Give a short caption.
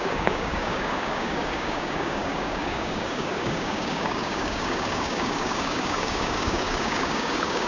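Shallow stream water running steadily.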